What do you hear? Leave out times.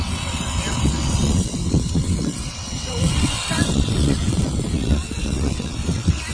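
Electric sheep-shearing clippers running steadily as a fleece is shorn, partly covered by heavy, gusty wind noise on the microphone.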